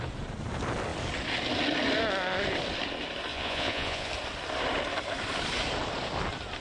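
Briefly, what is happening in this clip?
Heavy wind buffeting the microphone while a snowboard slides and scrapes over packed snow, the hiss swelling and easing as the rider turns.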